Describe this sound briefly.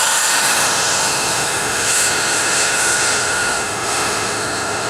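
Twin motors and propellers of a radio-controlled B-26 model bomber whining in flight.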